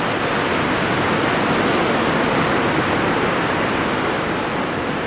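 Ocean surf washing up a beach, a steady even rush with no distinct wave breaks.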